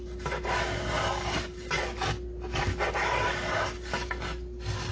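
Small Stanley pocket plane pushed along the edge of a wooden canoe paddle blade, taking off shavings. It makes a series of rasping scrapes, each stroke about a second long with short pauses between.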